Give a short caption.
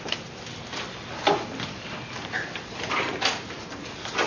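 Chalk tapping and scraping on a chalkboard while a drawing is made: irregular short taps and strokes.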